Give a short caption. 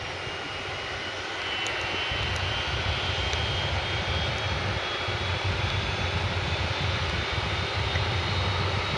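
Boeing 737-700's CFM56-7B turbofan engine spooling up during start: a whine rising steadily in pitch.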